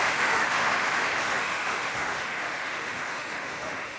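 Audience applauding at the end of a live cabaret sketch, the clapping fading away steadily.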